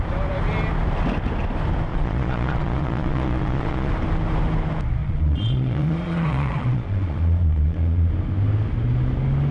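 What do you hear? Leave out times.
Single-turbo 1997 Toyota Supra's built 3.0-litre inline-six heard from inside the cabin, pulling hard: the revs climb again and again, each climb broken off by a gear change.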